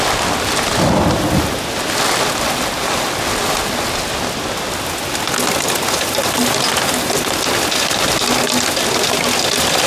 210908 Hail, heavy rain wind, on roof, mono, TORONTO 3am
Hail on roof, windy storm, mono. Audio Technica AT875r.
hail, rain, storm, weather, wind